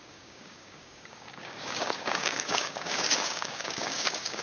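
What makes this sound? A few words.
rifle, footsteps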